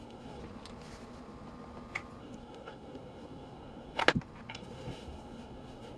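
A sharp snap, a quick double click, about four seconds in as the homemade surge generator is triggered and fires a surge pulse into the multimeter under test. A couple of faint ticks come before it.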